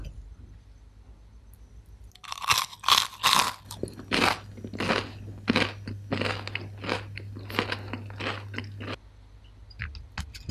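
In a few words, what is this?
chewing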